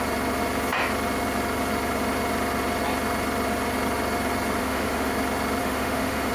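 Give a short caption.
Samsung Eco Bubble front-loading washing machine in its spin stage, the drum turning at speed with a steady hum and whine.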